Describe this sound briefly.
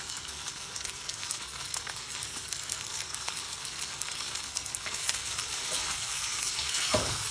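Flat rice noodles sizzling as they are stir-fried in a steel wok.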